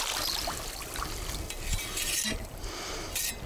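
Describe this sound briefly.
Shallow river water splashing and trickling as a stake is worked into the bottom by hand.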